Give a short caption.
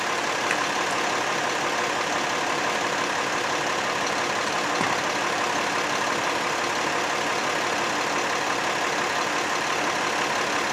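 Fire engine's diesel engine running steadily.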